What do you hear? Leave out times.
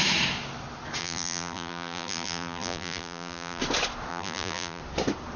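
Hand tools being handled at a car's front wheel.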